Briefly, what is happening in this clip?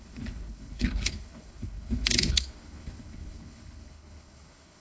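Knocks, clicks and scrapes of a LockRack kayak-carrier arm being handled on a car roof rack, swung over and pressed down onto the kayak's hull to clamp it. They come in several clusters.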